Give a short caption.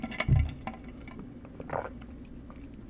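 Iced chocolate milk sipped through a straw close to the microphone: wet slurps and mouth sounds.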